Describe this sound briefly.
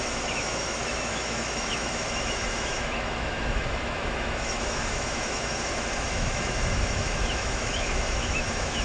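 Trane XE1000 central air conditioner's outdoor condensing unit running.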